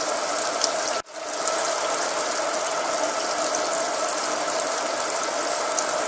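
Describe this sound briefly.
Water running steadily from a tap in a constant stream, an even splashing hiss.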